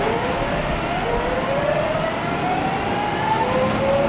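Nagoya Municipal Subway 3050 series train accelerating, heard inside the car: the traction motors' inverter whine rises steadily in pitch in several tones over the rumble of wheels on rail.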